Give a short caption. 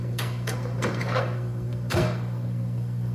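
1953 Seeburg 100-selection Model G jukebox humming steadily while its record-changer mechanism gives a string of short, irregular mechanical clicks.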